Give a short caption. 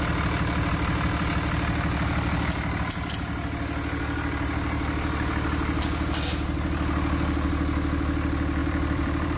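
1999 Cummins ISB 5.9 inline-six turbodiesel running.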